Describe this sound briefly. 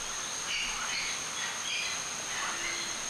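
Rainforest ambience: a steady high-pitched insect drone.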